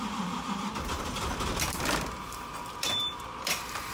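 A nearby diesel engine running, which drops away about half a second in, followed by a low rumble and then two sharp clicks about a second apart near the end.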